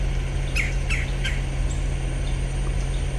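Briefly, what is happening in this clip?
Birds calling: a few short down-slurred squawks and scattered quick chirps, over a steady low drone from a distant diesel locomotive on its approach.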